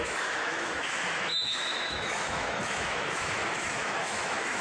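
A referee's whistle blows once for the serve, a single steady note held for about a second, starting about one and a half seconds in. It sounds over the constant din of a sports hall, with a volleyball thudding as it is bounced on the wooden floor.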